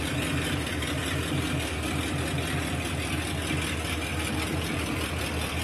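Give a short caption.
1974 Chevrolet C10 pickup's engine idling with a steady pulse through open exhaust headers, sounding nasty.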